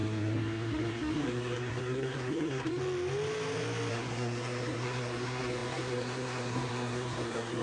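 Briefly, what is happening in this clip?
Pulling tractor's engine running hard at high revs.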